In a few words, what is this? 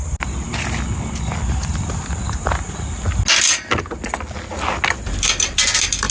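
metal hardware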